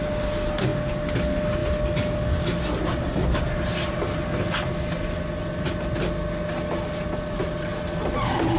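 Inside a Duewag M6D articulated tram, quiet and apparently standing: a steady electrical hum with a thin steady tone, and scattered clicks and knocks. A low rumble grows near the end.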